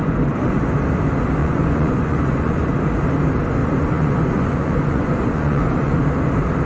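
Steady cabin noise of a jet airliner in flight, the hum of its turbofan engines and the rush of air past the fuselage as heard from inside the cabin.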